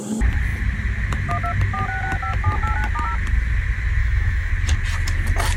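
iPhone Phone-app keypad tones: a quick run of about a dozen short two-note touch-tone beeps as digits are tapped on the dialer, over a faint low hum.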